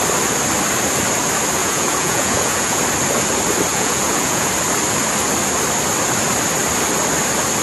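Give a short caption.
Mountain stream swollen after heavy rain, flowing fast: a steady, unbroken roar of rushing water.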